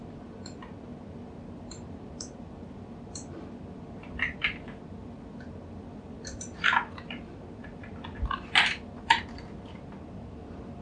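Computer mouse and keyboard clicks: spaced single clicks, then quicker clusters of clicks from about four and a half seconds in, against a quiet background.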